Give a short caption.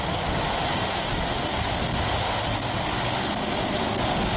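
Jet engines of an Airbus A320 airliner running loudly as it rolls out on the runway just after touchdown, a steady rushing engine noise.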